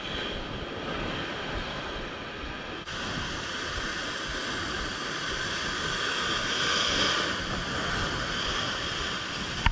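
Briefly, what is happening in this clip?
Sea surf breaking and washing over shore rocks, with wind buffeting the microphone.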